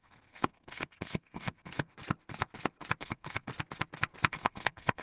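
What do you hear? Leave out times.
A poker dealer shuffling a deck of playing cards.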